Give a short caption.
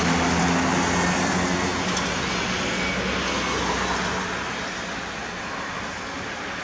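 Road traffic passing.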